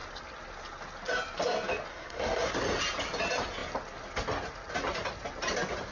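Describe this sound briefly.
Kitchen clatter of pots, pans and utensils.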